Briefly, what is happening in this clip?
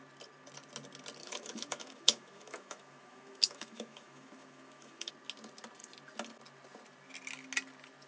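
Plastic housing of a Bosch CNHR22 mixer being handled and fitted back together by hand.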